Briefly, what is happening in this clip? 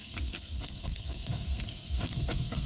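A knife blade scraping scales off a bluegill on a plastic cutting board, in quick irregular strokes. A steady chorus of insects runs underneath.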